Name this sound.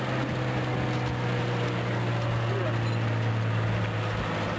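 boat engine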